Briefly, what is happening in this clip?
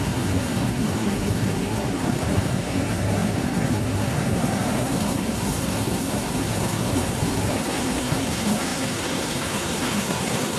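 Aeromeh SAD aerodynamic grain separator running while cleaning and sizing wheat, with grain pouring from its outlet chutes into bags. The noise is even and continuous, with no breaks.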